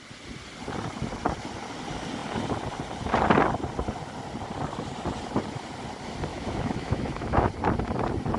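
Rough storm surf breaking on the shore, with wind buffeting the microphone. One wave crashes loudly about three and a half seconds in, and near the end another bursts into spray against a concrete sea wall.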